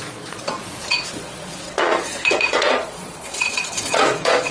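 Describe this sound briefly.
Light metallic clinks ringing out several times, mixed with louder rustling and handling noises.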